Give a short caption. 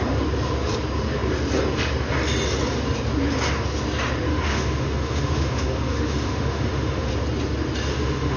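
Chopsticks scraping, stirring and lightly tapping through panko breadcrumbs in a ceramic dish. It makes an irregular scratchy rustle over a steady low hum.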